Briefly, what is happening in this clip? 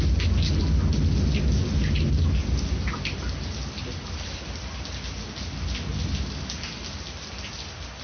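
Thunder over steady rain.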